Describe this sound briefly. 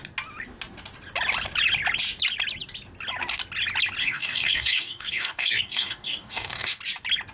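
Pet budgies (budgerigars) chattering: a continuous warble with frequent sharp chirps and trills.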